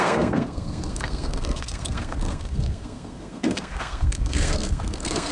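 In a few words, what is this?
rubber mat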